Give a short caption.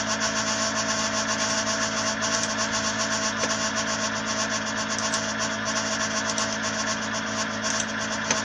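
Ig-Max 1607 500W PC power supply running: a steady hum with several fixed tones that do not change pitch.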